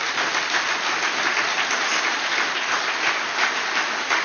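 Large crowd applauding, many hands clapping in a steady, dense patter.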